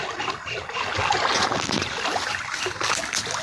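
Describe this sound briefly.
A bull wading through a pond: water splashing and sloshing around it as it pushes into the bankside brush, with sharp snaps of twigs.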